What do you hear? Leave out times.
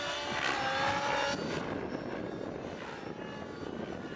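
Align T-Rex 600 nitro RC helicopter in aerobatic flight: its glow engine and rotor run with a pitch that keeps bending up and down as it manoeuvres.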